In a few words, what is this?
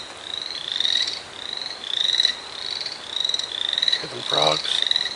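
frog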